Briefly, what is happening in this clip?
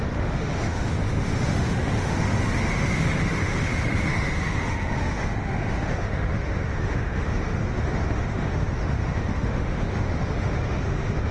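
Wind rushing loudly over the onboard keychain camera of an electric RC plane in flight.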